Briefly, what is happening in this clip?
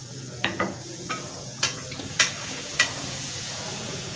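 Whole-wheat puri deep-frying in hot oil in a kadhai, a steady sizzle. A metal slotted spatula taps and scrapes against the pan in a few short clusters of clicks while the puri is pressed and turned.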